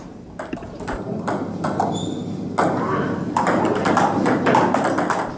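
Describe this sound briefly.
Table tennis balls clicking off the table and rubber bats during a serve and rally, with more clicks from a neighbouring table.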